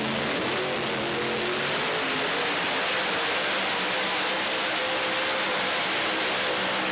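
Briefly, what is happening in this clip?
Two-wheel-drive pulling tractor's supercharged engine at full throttle, pulling the weight sled.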